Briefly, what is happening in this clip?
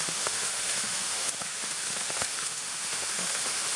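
Steady heavy rain falling on the leaves of a forest canopy, a dense, even hiss of drops.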